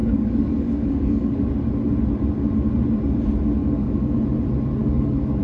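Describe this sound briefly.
Steady low rumble inside the cabin of a Boeing 737-700 during pushback.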